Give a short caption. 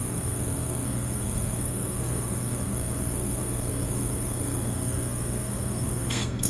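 Steady electrical buzz of a neon sign: a low mains hum under a high hiss, unchanging throughout.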